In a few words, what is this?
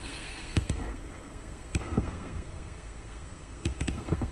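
computer mouse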